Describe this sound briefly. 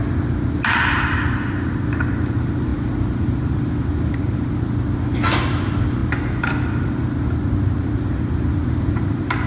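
Brass test cock being threaded into a Watts 957 backflow preventer and tightened with an adjustable wrench: a handful of short metal clicks and clinks.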